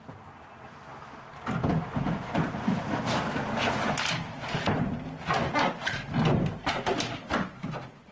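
A plywood pantry cabinet being tilted and shoved into place: wood scraping against wood and the floor, with repeated knocks and bumps. It starts about one and a half seconds in.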